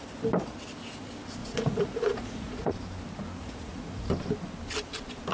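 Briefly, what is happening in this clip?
White PVC elbows and pipe being handled and dry-fitted together, giving a handful of short, light clacks and knocks of plastic against plastic and on a wooden tabletop, spread out with pauses between them.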